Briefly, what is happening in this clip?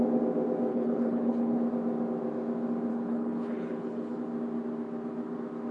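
Hanging gongs ringing out after being struck with a mallet, a dense wash of overlapping tones that slowly dies away.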